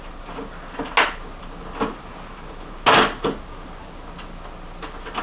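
Plastic clips of a monitor's front bezel snapping loose as the bezel is pried up by hand: two sharp snaps about a second and a half and two and a half seconds in, the second the loudest, with a few fainter clicks around them.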